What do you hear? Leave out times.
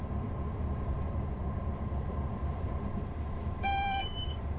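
Class 59 locomotive's EMD two-stroke V16 diesel running steadily, mixed with the wheel-on-rail noise of a loaded freight train on the move.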